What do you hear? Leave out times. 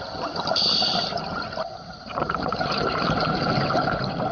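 Scuba regulator breathing underwater: several hissing inhalations alternate with long, gurgling runs of exhaled bubbles.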